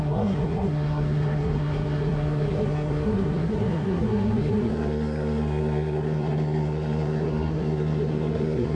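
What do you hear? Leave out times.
An engine running at a steady speed: an even, low drone whose pitch barely changes.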